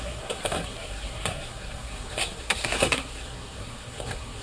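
Right-hand aviation snips cutting a curve in thin aluminum sheet: a series of short, sharp snips at uneven intervals, roughly one a second.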